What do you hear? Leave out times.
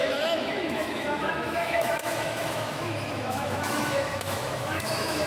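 Doubles badminton rally: repeated sharp racket hits on the shuttlecock, with people talking in the background, in a large indoor hall.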